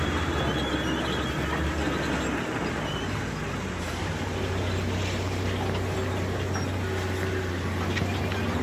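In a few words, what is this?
bulldozer engine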